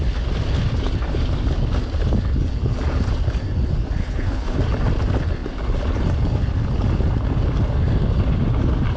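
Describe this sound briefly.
Mountain bike riding down a rough trail: a steady rush of wind on the microphone over the low rumble of the tyres, with frequent small rattles and knocks from the bike.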